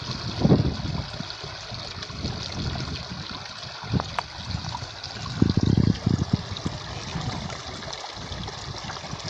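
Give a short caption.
Shallow water trickling steadily, with hands splashing and sloshing in it now and then.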